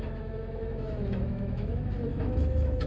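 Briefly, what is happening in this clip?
Mini excavator's diesel engine running under load, with a hydraulic whine that wavers up and down as the boom and bucket move.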